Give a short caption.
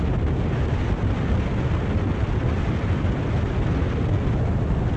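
Steady wind rush over the microphone of a Kawasaki Ninja 400 cruising at a constant pace, with the bike's parallel-twin engine and road noise underneath.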